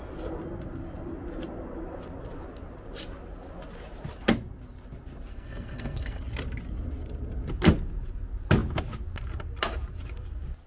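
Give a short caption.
Handling noises from a standby generator's enclosure, which is not running: the lid is lifted and the plastic air-intake housing and panels inside are moved, giving scattered clicks and knocks over a steady low rumble.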